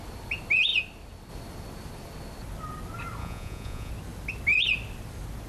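Cucak kuning bulbul giving two short, loud chirps about four seconds apart, each a quick rising note, with a fainter, lower note between them.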